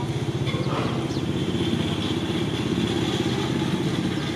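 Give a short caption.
Outdoor background.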